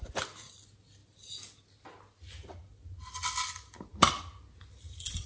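Small plastic slime-add-in containers being handled and opened: plastic clicking, rustling and scraping, with one sharp click about four seconds in.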